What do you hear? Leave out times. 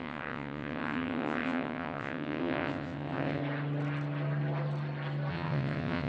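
A Supermarine Spitfire's Rolls-Royce Merlin V12 engine running during a display pass.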